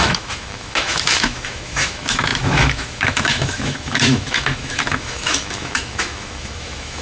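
Irregular metallic clicks and clinks of automatic transmission parts being handled: an oil-pump assembly set down and shifted on a clutch drum on a steel workbench.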